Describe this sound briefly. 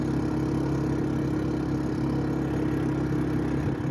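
ATV (quad bike) engine running steadily at cruising speed with an even drone that barely changes pitch.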